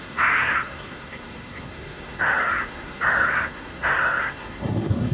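A crow cawing five times, two harsh caws and then, after a pause, three more, each about half a second long. Near the end a low rumbling noise comes in.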